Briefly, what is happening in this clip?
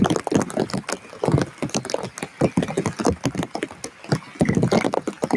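Rain pattering in dense, irregular ticks close to the microphone.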